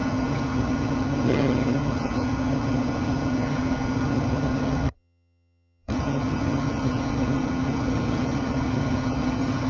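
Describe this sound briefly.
Steady electrical hum and hiss of a zoo webcam's audio feed, with a few faint rustles.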